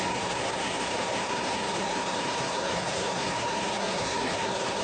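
TIG welding arc on steel flat bar from a Miller Multimatic 220 AC/DC, a steady even hiss with a faint steady high tone under it.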